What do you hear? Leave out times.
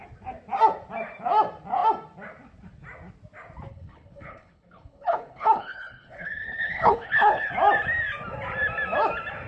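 A dog barking and yipping in quick runs of short calls.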